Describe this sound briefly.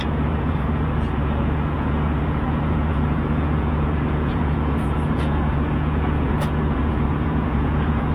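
Steady cabin drone of an Airbus A319 airliner in flight: a constant low engine hum under airflow noise, with a few faint clicks.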